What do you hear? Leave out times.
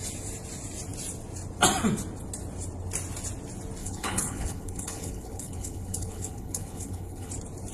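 A few sharp metallic clinks of steel hand tools.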